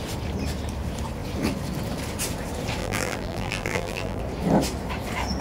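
Two Shiba Inu puppies play-fighting, giving short growls and yips, the loudest about four and a half seconds in, with light clicking of claws on the tile floor.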